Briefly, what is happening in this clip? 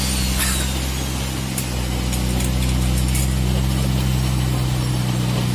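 Caterpillar 336D II hydraulic excavator running while it digs and swings loads of mud, its diesel engine making a steady low sound.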